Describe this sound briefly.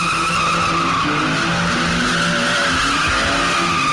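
A car's tyres squealing without a break as it spins them and drifts on tarmac, very loud, while its engine revs rise and fall over and over.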